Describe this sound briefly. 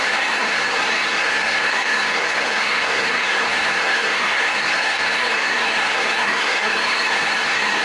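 TOS FN20 milling machine starting up.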